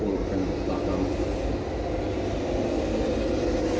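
Electric RC drift car with a brushless motor running: a thin high motor whine rising and falling with the throttle, over a steady low hum.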